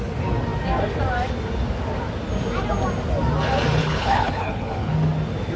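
Background chatter of people at nearby tables over a steady low rumble, with no voice close to the microphone.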